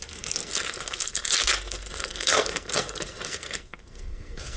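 Foil-lined wrapper of a 1990/91 Pro Set football card pack being torn open and crinkled by hand, with irregular crackles, the loudest about one and a half and two and a half seconds in.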